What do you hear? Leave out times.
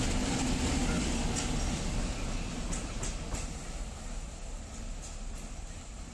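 ChME3 diesel shunting locomotive running light past at close range.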